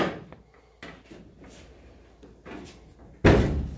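Steel car hood of a 1971 AMC Matador being shut on its newly reinforced hinges. There is a sharp clunk just after the start, then near the end a heavy slam with a ringing decay as the hood drops onto its latch.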